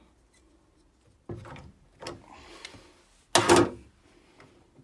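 Handling noises from boiler parts being worked on by hand: a short clunk about one and a half seconds in, a couple of clicks, then a louder brief clatter about three and a half seconds in.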